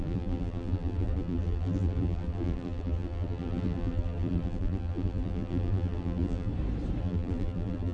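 Steady cabin noise inside an Airbus A320 airliner: jet engine and airflow heard from a window seat, a loud, even rumble weighted toward the low end, as the aircraft descends toward landing.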